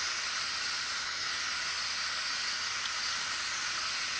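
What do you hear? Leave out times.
Homemade double-acting oscillating-cylinder model steam engine running fast: a steady loud hiss of escaping steam with a rapid, even pulsing of the exhaust.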